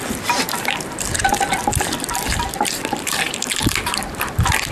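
Landseer Newfoundland puppy chewing a raw chicken leg: wet smacking with irregular crunches and clicks, loudest about four seconds in.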